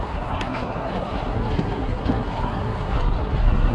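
Wind rumbling over the camera microphone of a moving mountain bike, with the rolling noise of the bike on a dirt trail and a few light clicks and rattles.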